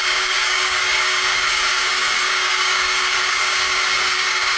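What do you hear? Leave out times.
Electric motors and gearing of a Mould King 17007 Liebherr LTM 11200 brick crane model running steadily as the main telescopic boom extends: an even whine with several held tones. The boom is moving smoothly without binding.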